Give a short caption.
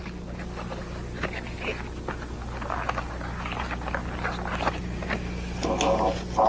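Folded paper great circles being handled and rustled, with small crackles and clicks as they are fitted together with bobby pins, over a steady low hum.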